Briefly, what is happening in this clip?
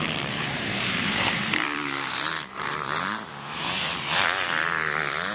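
Racing quad ATV engines revving up and down as they ride the motocross track, the pitch rising and falling through throttle and gear changes.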